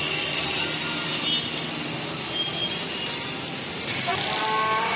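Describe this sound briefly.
Busy street ambience: steady traffic noise and unintelligible background voices.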